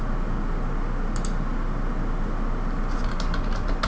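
Computer keyboard typing: a short run of quick keystrokes near the end, after a single click about one and a half seconds in, over a low steady background hum.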